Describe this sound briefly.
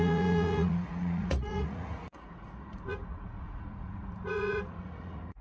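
Ford Explorer car horns sounding.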